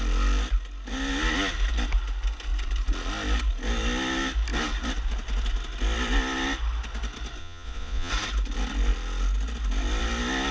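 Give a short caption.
KTM dirt bike engine revving up and down again and again as the throttle is worked, with heavy wind buffeting on the microphone.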